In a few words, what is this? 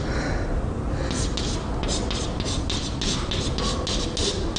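chalk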